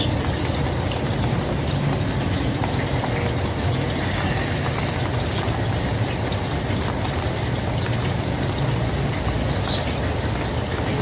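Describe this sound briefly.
Steady rain pattering on an open umbrella's fabric canopy: an even, dense hiss of drops with scattered individual drop ticks.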